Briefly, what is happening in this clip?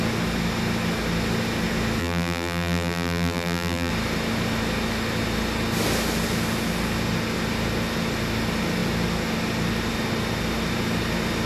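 Stationary R211 subway train idling at the platform: a steady hum of its onboard equipment and air conditioning, with a constant low tone and a pulsing low rumble.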